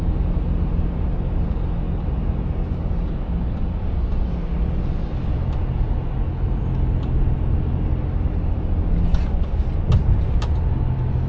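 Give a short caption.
Volvo FH Aero truck cruising, heard from inside the cab: a steady low engine drone with tyre noise on a wet road.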